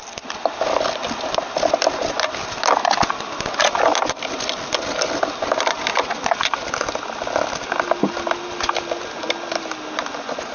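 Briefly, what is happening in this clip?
Workbench handling noises during a knife-handle glue-up.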